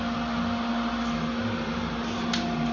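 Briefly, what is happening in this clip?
Monster Energy commercial display fridge (model CTM-026-3E) running, its cooling unit giving a steady hum with a clear low tone.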